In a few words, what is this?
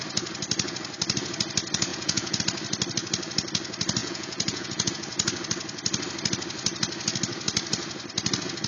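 lawn mower engine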